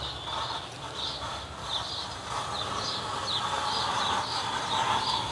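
A small bird chirping over and over, about two short high chirps a second. In the second half a faint steady scraping runs underneath as a small hand plane shaves paint off the wooden door jamb.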